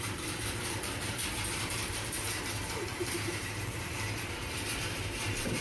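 Hay bale elevator running: a steady low mechanical hum with a continuous rattle over it.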